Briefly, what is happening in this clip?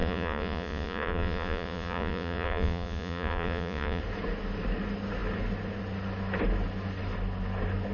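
Motorboat engine running steadily under way, the hull slapping and splashing irregularly through choppy water.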